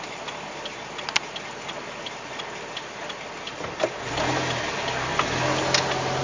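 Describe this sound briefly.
Car's turn-signal indicator clicking steadily, with evenly spaced ticks, over a low engine hum while the car stands still.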